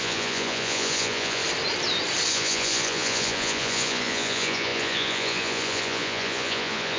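Fresh willow rods rustling and scraping against upright willow stakes as they are woven through them. There is a sharp knock at the very start and a louder burst of rustling about two to three seconds in. Birds chirp faintly in the background.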